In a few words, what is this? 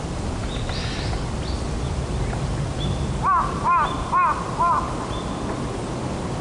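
crow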